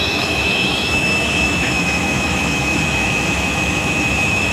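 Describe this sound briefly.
Hoover washing machine running in a suds lock, with too much foam in the drum: a steady mechanical run with a high whine, broken by a few sharp clicks and knocks.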